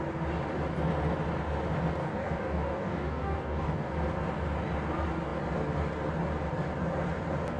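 Cashew pieces frying in hot ghee in a small pan: a steady sizzle over a steady low rumble.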